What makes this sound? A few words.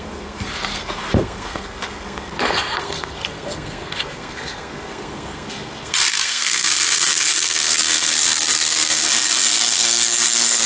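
rotary tool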